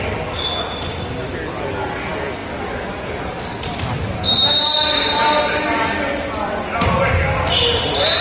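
Volleyball rally in an echoing gym: sharp ball hits and shoe sounds on the hardwood, with players and spectators calling out. A high, piercing referee's whistle sounds about four and a half seconds in and again near the end, closing the rally.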